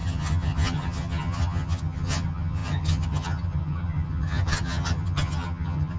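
Hand pruning saw cutting through a tree branch, with rasping strokes that come in uneven groups and pause between them.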